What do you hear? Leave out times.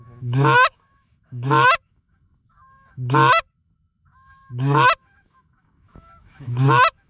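Goose call blown by a hunter: eight loud honks, each sliding sharply up from a low moan into a high crack.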